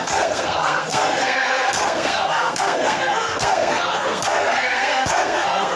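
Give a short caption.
Shia matam.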